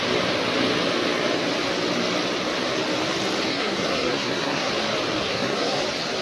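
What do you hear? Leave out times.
Several small cars and motorcycles riding round the vertical wooden wall of a well-of-death show, their engines running together in a loud, steady drone with a slightly wavering pitch.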